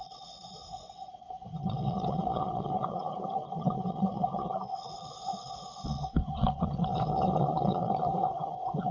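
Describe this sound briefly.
Scuba diver breathing through a regulator underwater: a short hiss on each inhale.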